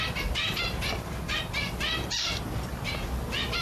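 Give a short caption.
Small birds chirping: quick runs of short, high chirps, repeated again and again.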